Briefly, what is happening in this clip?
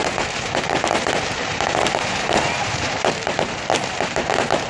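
Aerial fireworks bursting.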